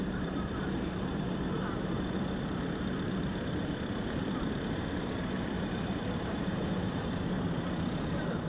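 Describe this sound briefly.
City street ambience: a steady hum of road traffic mixed with the voices of passers-by talking.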